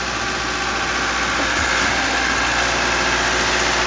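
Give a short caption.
Diesel engine of a Putzmeister concrete pump running steadily at about 1,700 rpm while pumping ready-mix concrete at full output.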